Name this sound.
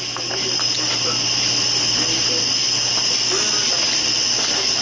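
cricket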